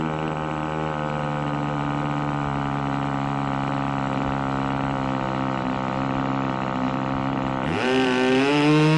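Model-aircraft nitro glow engine running steadily at a constant speed, then throttled up sharply about seven and a half seconds in, its pitch rising quickly and holding high.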